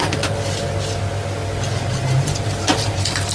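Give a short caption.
Metal spoon stirring and scraping in a glass bowl, with faint clinks against the glass, working sweetened condensed milk and desiccated coconut into a thick paste.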